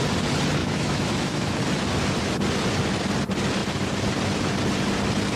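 A loud, steady rushing noise with no speech or clear events, and a faint low hum under it.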